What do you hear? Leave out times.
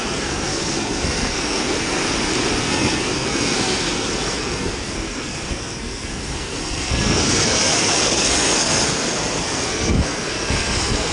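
Ocean surf breaking and washing over rocks, with wind buffeting the microphone.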